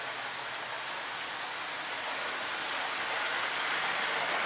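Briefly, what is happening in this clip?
O-gauge model train, a Lionel GE U36C diesel pulling metal-wheeled coal hoppers around a loop of three-rail track, running with a steady rolling hiss of wheels on rails. The sound swells each time the cars pass close by.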